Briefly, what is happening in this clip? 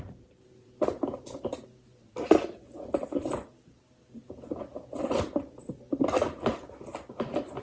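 Hands rummaging in a cardboard box of small plastic fidget toys: irregular rustling with light clicks and knocks.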